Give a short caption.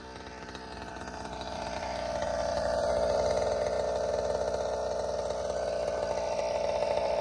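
Two-stroke gas engine of a large-scale Primal RC Raminator monster truck running.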